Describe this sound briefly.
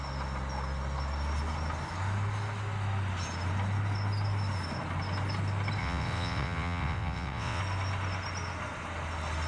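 Diesel engine of a Komatsu D51 crawler bulldozer working as it pushes dirt.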